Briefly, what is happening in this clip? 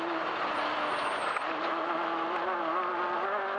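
Off-road race vehicle's engine running hard at steady high revs, its pitch wavering slightly as the throttle eases and picks up again, over a steady rushing noise, heard from on board.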